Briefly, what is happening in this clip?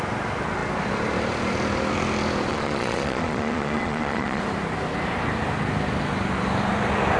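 Eurowings Airbus A320's jet engines running as the airliner rolls along the runway.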